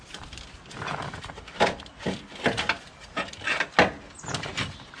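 Irregular hard clunks and knocks, the loudest about four seconds in, as the engine mount is worked back and forth in the tight engine bay and keeps catching.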